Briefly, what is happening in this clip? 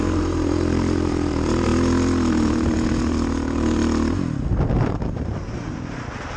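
KTM 450 XC-F dirt bike's single-cylinder four-stroke engine pulling through sand, its revs rising and falling with the throttle.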